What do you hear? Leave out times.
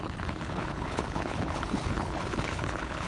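Heavy rain falling on the flooded paddy's open water, a steady hiss full of small drop ticks, mixed with water splashing as people wade and swim through it.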